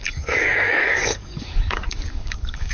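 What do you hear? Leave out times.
Close-up eating of spicy fried snails: chewing and wet mouth sounds, with many small sharp clicks of snail shells knocking against each other and the metal pan.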